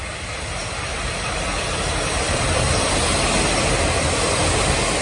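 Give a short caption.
Two-car diesel railcar train, DR2102 coupled with 2404, passing through an underground station.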